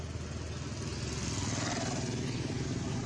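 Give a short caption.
A motor engine running steadily.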